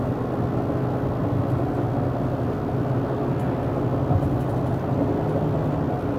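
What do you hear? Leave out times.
Steady engine and tyre-on-road noise inside a vehicle's cab while cruising at highway speed: an even, unchanging drone with a low hum.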